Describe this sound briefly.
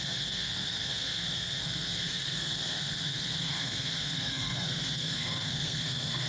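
Steady, high-pitched insect chorus droning without a break, with a few faint short chirps over it.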